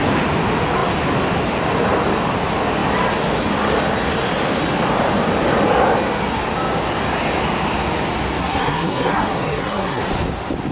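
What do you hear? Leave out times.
Jet airliner engines running loud and steady.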